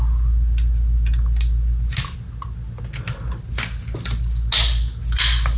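Irregular small metal clicks and taps of a Leatherman ARC multi-tool being handled while a bit is fitted to its bit driver, the sharpest clicks about two seconds in and twice near the end.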